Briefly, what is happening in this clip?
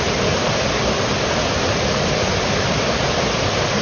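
Shallow rocky stream rushing and splashing over boulders in a steady, unbroken wash of water noise.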